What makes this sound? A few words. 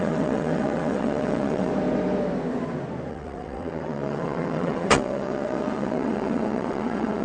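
tractor engine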